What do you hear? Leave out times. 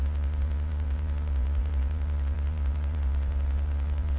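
Steady electrical mains hum with a stack of evenly spaced overtones and a faint static hiss, unchanging throughout, with no other sound.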